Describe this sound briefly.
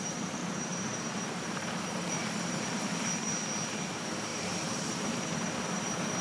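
Military helicopter running steadily: turbine engine whine held at one high pitch over continuous rotor noise.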